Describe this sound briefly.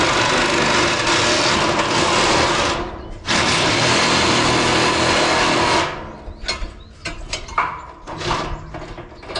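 DeWalt cordless drill driving a metal-cutting shear attachment through a steel roofing panel.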